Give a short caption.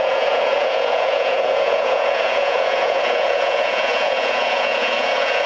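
Steady, even rushing noise of spinning aircraft rotors, with no distinct blade beat.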